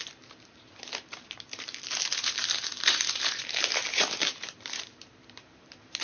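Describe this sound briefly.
Foil trading-card pack wrappers, 2023 Panini Prizm WNBA hobby packs, being torn open and crinkled.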